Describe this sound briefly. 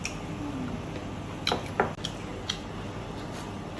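Someone eating cooked snails with a toothpick: scattered light clicks and taps of the toothpick and snail shells.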